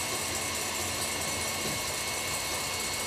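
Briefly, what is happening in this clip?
Electric stand mixer running steadily with a constant high whine, its whisk whipping aquafaba (chickpea cooking liquid) into a foam the way egg whites are beaten.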